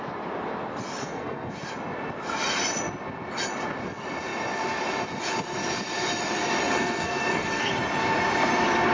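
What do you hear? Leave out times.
Electric freight train, a VR Sr3 (Siemens Vectron) locomotive hauling tank wagons, rolling slowly past.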